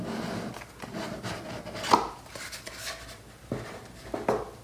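The snug lid of a small paperboard gift box being slid off, a soft rubbing hiss in the first second, followed by a few light taps and knocks as the box, lid and tray are handled.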